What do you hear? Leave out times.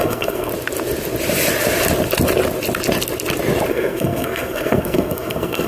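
Silicone spatula stirring a foamy mix of glue, hand soap and baby oil in a glass bowl: faint, irregular small wet clicks and smacks.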